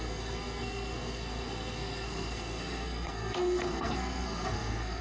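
Excavator's diesel engine running steadily with a deep drone, broken about three and a half seconds in by a quick run of four sharp knocks.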